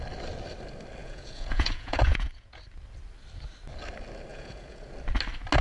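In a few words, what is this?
skateboard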